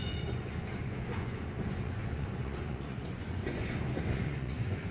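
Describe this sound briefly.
Norfolk Southern freight train of container-laden well cars rolling past: a steady low rumble of steel wheels on rail with light clicking over the rail joints.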